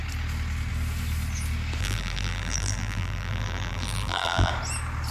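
Outdoor rural ambience: a steady low rumble with a few faint high bird chirps. About four seconds in comes a short breathy burst with a thump, the loudest sound.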